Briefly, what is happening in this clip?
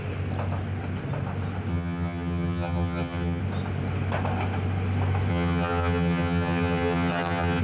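Diesel train approaching with its engine humming.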